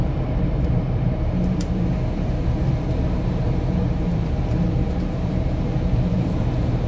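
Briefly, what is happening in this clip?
An engine running at a steady speed, a constant drone with a fixed pitch.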